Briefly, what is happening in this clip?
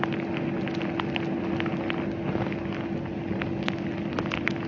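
A steady low hum under a noisy hiss.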